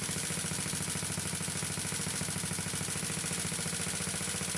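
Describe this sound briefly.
GY6 big-bore scooter engine, a single-cylinder four-stroke, idling steadily through a free-flow exhaust. Meanwhile its carburettor's air-fuel screw is turned half a turn counterclockwise to richen the mixture.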